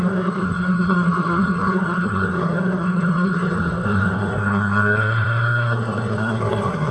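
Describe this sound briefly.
DJI Phantom quadcopter's four electric motors and propellers buzzing steadily in flight, heard from the GoPro camera mounted on the drone itself. Several tones drift slightly up and down as the motors change speed.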